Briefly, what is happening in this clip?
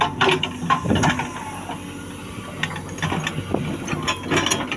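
JCB 3DX backhoe loader's diesel engine running steadily while the backhoe bucket digs.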